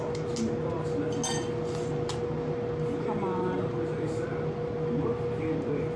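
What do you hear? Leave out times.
Scattered light clicks and clinks of forks and utensils against dishes during a meal, over a steady hum, with a few low voices.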